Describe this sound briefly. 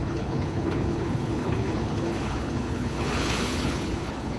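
Heavy diesel tipper truck engine running steadily as the loaded truck pulls off a barge ramp.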